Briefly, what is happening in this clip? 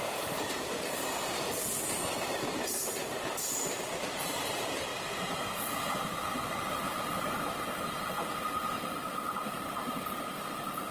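Container wagons of a long freight train rolling past at speed: a dense rumble of wheels on rail with many sharp clicks and squeaks.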